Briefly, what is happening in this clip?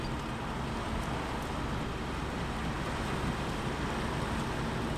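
Fendt 724 Vario tractor's diesel engine running steadily as it pulls a Grimme SE 150-60 potato harvester through the rows while lifting potatoes, the engine and the harvester's machinery blending into one continuous mechanical noise.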